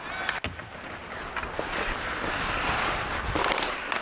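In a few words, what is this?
ice skates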